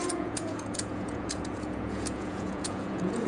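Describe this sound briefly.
A spoon stirring a thick curd and grated coconut mixture in a bowl, clicking against the bowl again and again.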